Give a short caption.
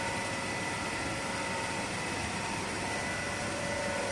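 Dry pet food extrusion line machinery running: a steady mechanical drone and hiss with a constant high tone over it.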